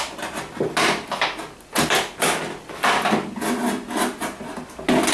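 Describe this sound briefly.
Thin plastic of an empty two-litre pop bottle crackling and crinkling as a knife cuts round its bottom, in an irregular string of sharp cracks and clicks.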